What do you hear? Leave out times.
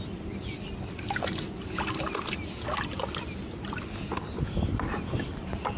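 Shallow muddy water sloshing and splashing as a fine mesh net is worked and lifted out of it.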